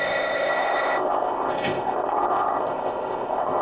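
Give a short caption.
Sound-fitted OO gauge Class 37 diesel model locomotive running, its onboard speaker playing a steady diesel engine sound.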